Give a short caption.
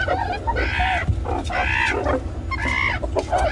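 Meerkats chirping.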